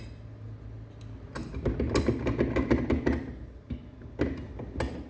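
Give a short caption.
Metal hand tools and engine parts clinking and knocking on a workbench during moped engine assembly: a series of sharp clanks.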